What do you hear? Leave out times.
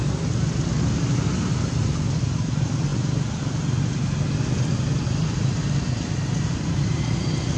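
Steady low rumble of outdoor background noise.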